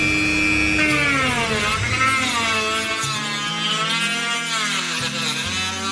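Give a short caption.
Mollar MG005 mini grinder spinning a 44 mm toothed circular saw blade.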